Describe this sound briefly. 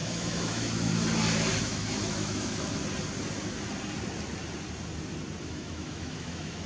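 Steady hum of a motor vehicle engine running nearby.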